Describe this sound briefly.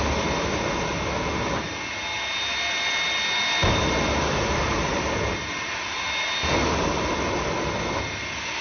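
Jet engine on a monster-truck fire engine running with a steady high whine.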